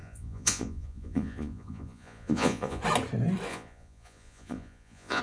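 Hands turning and locking the keyless chuck of a Bosch PBD 40 drill press on a 120 mm bimetal hole saw: a sharp click under half a second in, then spells of rubbing and scraping handling noise.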